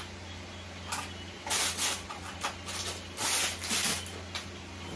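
Makeup products and packaging being handled and rummaged through: a few rustles and knocks, with a sharp click about four seconds in, over a steady low hum.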